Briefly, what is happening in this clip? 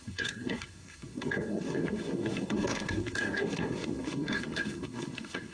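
Handling noise from a Hatfield SAS semi-automatic shotgun being held and moved about: a run of irregular sharp clicks and small metallic clinks, some ringing briefly.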